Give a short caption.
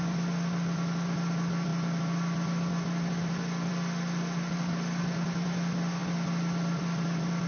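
Honda gasoline engine of a Wood-Mizer LT40 band sawmill running steadily under load as the band blade saws a white cedar log.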